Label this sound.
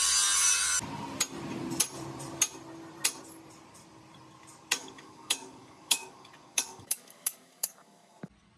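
hammer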